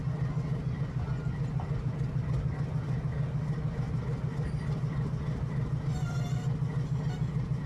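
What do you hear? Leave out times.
Meter-gauge diesel locomotive idling close by, a loud steady low throb with an even pulsing beat.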